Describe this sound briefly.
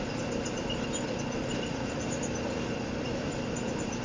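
Steady hum of shop machine motors.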